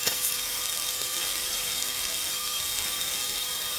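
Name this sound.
electrical noise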